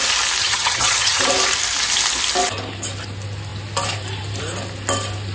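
Arbi (taro root) frying in hot oil with cumin and carom seeds, a dense sizzle. About two and a half seconds in, the sizzle cuts off abruptly, leaving a low steady hum and a few faint clicks.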